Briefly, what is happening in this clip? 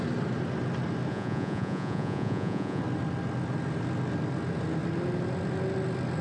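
Sports car engine on a timed autocross run, revving up and down through the course.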